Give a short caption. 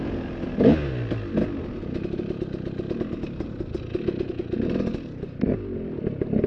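Dirt bike engine running as the bike is ridden along a rough trail.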